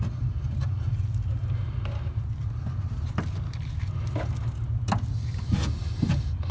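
Wooden stir stick dabbing and scraping thickened epoxy and fiberglass into place around a PVC drain tube in a fiberglass boat hull, giving scattered light taps and clicks over a steady low hum.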